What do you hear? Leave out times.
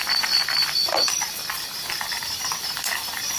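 Insects chirping in steady high, pulsed trains.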